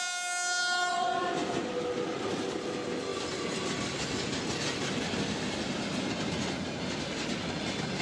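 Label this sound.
freight train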